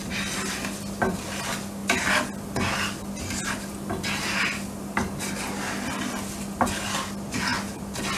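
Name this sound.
spatula stirring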